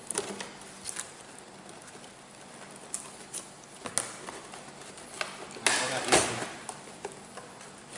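A white cardboard box being cut open with a utility knife and handled: scattered clicks, taps and scrapes of knife and cardboard, with a longer, louder scraping rustle about six seconds in as the lid is pulled open.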